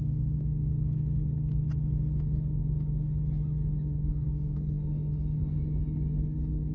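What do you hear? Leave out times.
Inside the cabin of an Airbus A321neo taxiing.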